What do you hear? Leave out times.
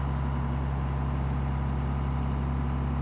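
John Deere 7610 tractor's six-cylinder diesel engine running steadily.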